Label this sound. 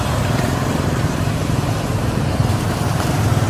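engine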